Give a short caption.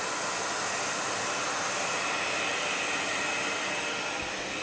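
Handheld electric hair dryer running steadily, blowing air onto a German Shepherd's fur to dry it.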